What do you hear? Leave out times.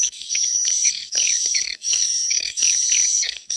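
Recorded swiftlet calls, the kind played from a swiftlet house to lure edible-nest swiftlets: a dense chorus of high chirps and twittering.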